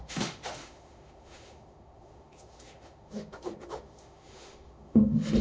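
Handling noise from a pair of sneakers: rubbing and light knocks as gloved hands shift the shoes and set them on a wooden floor. There are a few knocks near the start, faint rustling in the middle, and a louder cluster from about four and a half seconds in.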